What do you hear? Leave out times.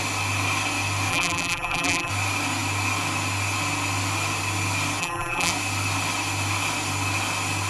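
FDT6000 brake disc lathe running steadily while its cutting tool skims the face of a spinning brake disc: an even motor hum with a high whine over it.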